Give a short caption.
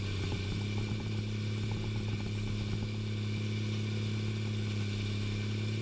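Caterpillar rubber-tracked tractor's diesel engine, heard from inside the cab, running as a steady low drone under load while pulling a field cultivator through the soil.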